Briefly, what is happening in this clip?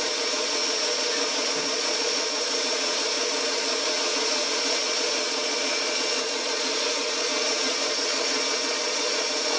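Electric stand mixer running steadily with a constant whine, whisking eggs and sugar for a sponge cake batter.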